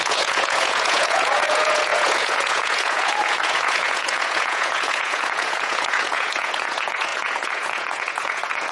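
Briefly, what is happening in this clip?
Audience applauding, with a few voices calling out over the clapping.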